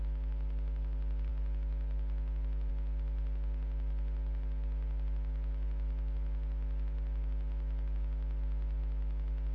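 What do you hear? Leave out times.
Steady electrical mains hum: a low, unchanging drone with a ladder of higher buzzing overtones over faint static hiss.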